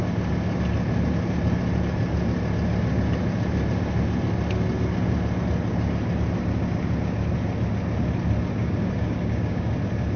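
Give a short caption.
River passenger boat's engine running steadily under way: a constant low hum with a thin steady whine above it.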